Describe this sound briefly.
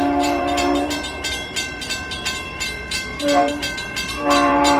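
Multi-chime locomotive horn on a Hartford Line train, blown as a hornshow for railfans.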